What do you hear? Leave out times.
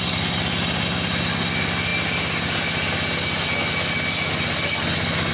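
The engine-driven band saw of a small sawmill running steadily, a continuous low mechanical drone with a rapid beat.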